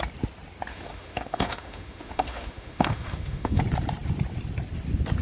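Hands working seasoning into raw chicken pieces on a woven bamboo tray: irregular taps, soft slaps and rustles of meat and skin against the tray, with a low rumble underneath from about two and a half seconds in.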